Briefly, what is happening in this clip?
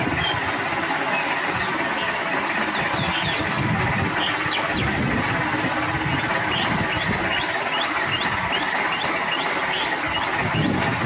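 Outdoor ambience of many short bird chirps over a low background noise.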